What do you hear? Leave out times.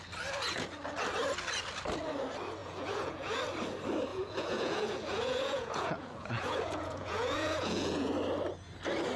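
Electric RC monster truck's motor whining up and down as it is throttled around a concrete skatepark bowl, with tyre noise and occasional sharp knocks from landings and hits.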